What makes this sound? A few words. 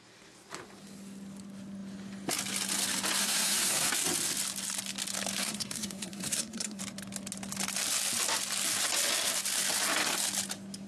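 plastic wrapper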